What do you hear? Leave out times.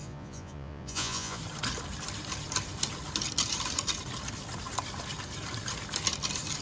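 A wire balloon whisk stirring thick barbecue sauce in a stainless steel pot.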